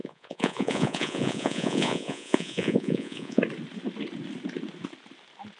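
A horse cantering through a shallow water jump, its hooves splashing and striking in quick succession. The splashing starts about half a second in, is loudest over the next two seconds or so, and thins out towards the end.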